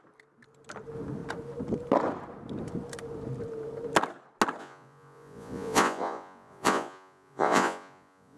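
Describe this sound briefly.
Semi-automatic pistol firing about ten shots close by, as singles and quick pairs at uneven spacing.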